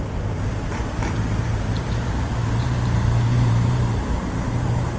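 Steady low hum of an idling engine, swelling slightly in the middle, over a low rumble.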